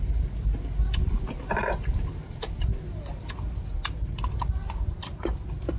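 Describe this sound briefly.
Crunching and chewing of crisp raw green mango slices.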